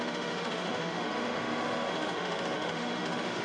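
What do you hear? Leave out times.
Metal lathe running steadily at about 70 RPM, a constant mechanical whir with a steady hum, while a .249-inch reamer is fed from the tailstock through the drilled bore of a muzzleloader breech plug.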